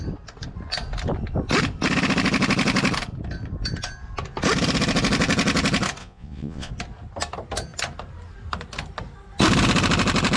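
Cordless impact wrench hammering on the tailshaft-to-rear-diff flange bolts of a Ford Ranger: four bursts of rapid rattling about a second or so each, with a few metallic clicks in between.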